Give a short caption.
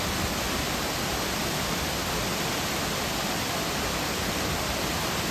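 Steady rush of water from a tall waterfall falling down a rock face.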